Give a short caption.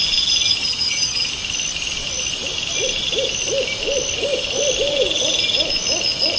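Night insect chorus: steady, rapidly pulsing chirps over a high, continuous hiss that swells and fades.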